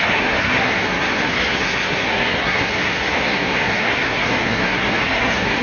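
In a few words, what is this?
train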